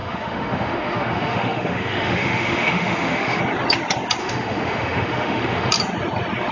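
Caterpillar 3412 V12 diesel engine of a 725 kVA generator set running steadily. A few sharp clicks come about four seconds in and once more near the end.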